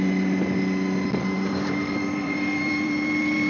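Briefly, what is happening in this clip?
LAV-25 eight-wheeled armored vehicle driving on a dirt road, heard from its open turret hatch: a steady diesel engine and drivetrain noise mixed with wind rushing past.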